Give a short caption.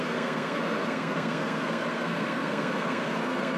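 Fire trucks' engines running steadily at idle, a constant even engine noise with no change throughout.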